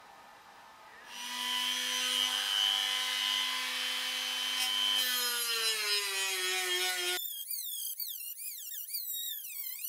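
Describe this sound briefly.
Handheld rotary tool spinning an abrasive finishing pad against a steel dashboard mounting plate to strip rust.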